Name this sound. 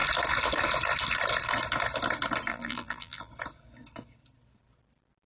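applause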